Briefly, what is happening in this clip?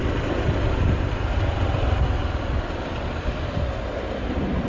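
Small motor scooter riding at low speed: a steady engine hum that swells and fades several times, over a low rumble of wind on the microphone.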